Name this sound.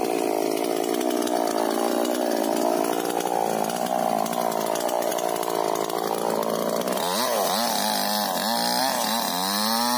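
chainsaw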